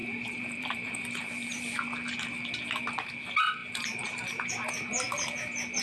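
Close-up eating sounds of a person eating chicken and rice with his fingers: wet chewing and lip smacks, with the loudest smack about three and a half seconds in and quick small wet ticks near the end. A steady faint high tone hums underneath.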